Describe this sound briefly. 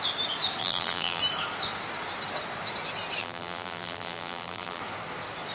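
Great tit chirping.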